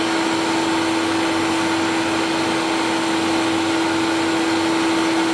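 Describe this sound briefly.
Grinding spindle running at a steady speed, its abrasive stone wheel grinding the aluminium bore of an automatic-transmission bell housing with oil as lubricant: a steady hum on one pitch over an even hiss.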